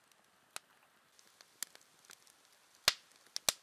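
Wood campfire crackling, with a scattering of sharp pops, the loudest about three seconds in.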